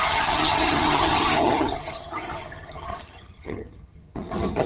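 Water running from a bathroom sink tap and splashing as a face is washed to take off makeup. A heavier thump comes about one and a half seconds in, and the water sound drops to a quieter level after about two seconds.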